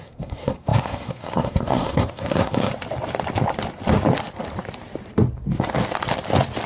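Plastic mailing bag crinkling as it is handled and cut open with scissors, with a few sharp clicks; the loudest come about one and a half and three and a half seconds in.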